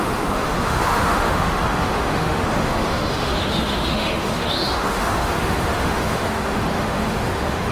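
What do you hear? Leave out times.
A steady wash of outdoor noise from wind and distant traffic.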